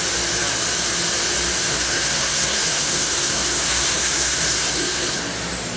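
An electric motor appliance running with a steady hiss, then switched off about five seconds in: its pitch falls and the noise drops away as it winds down.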